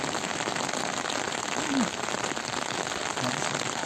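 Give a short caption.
Steady heavy rain falling.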